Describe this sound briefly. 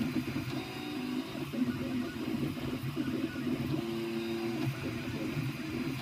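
Prusa i3 Mk2 3D printer's stepper motors whining in short steady tones that keep changing pitch as the print head makes its last moves of the print.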